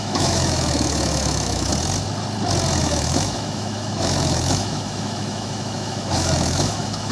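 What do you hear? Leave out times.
Mahindra tractor's diesel engine working hard under load as it hauls a heavily loaded trolley through deep mud.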